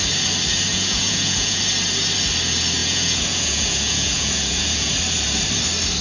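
Water rushing through a partly open valve on the boiler piping as a heating zone is purged, a steady high hiss. About six seconds in the hiss rises in pitch and cuts off as the valve is shut.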